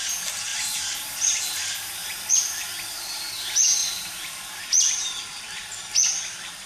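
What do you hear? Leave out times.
Steady high-pitched drone of insects.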